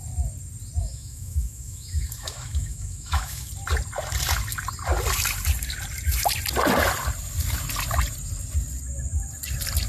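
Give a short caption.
Rustling and handling noise as someone moves through grass and leaves.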